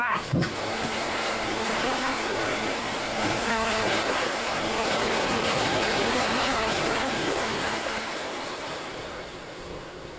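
A brief voice at the very start, then water rushing and churning as it pours through the open paddles of a canal lock. It is a steady, even rush that fades away near the end.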